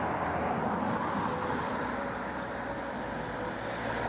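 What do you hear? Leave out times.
Road traffic on a nearby road: a steady wash of car tyre and engine noise.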